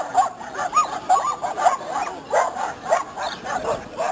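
A dog barking in short, quick barks, several a second, without a pause.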